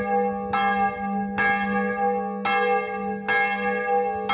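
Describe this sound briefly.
Single bronze church bell, cast in 1658 and tuned to G#3, swinging and ringing at close range in its wooden belfry frame.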